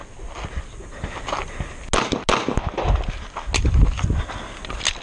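Pistol shots fired during a timed stage: a few sharp single cracks spread over the seconds, the loudest two close together about two seconds in, with footsteps shuffling between shots as the shooter moves.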